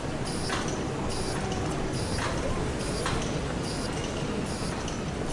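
Industrial machinery running: a steady low mechanical rumble with a rhythmic hissing stroke repeating a little more than once a second.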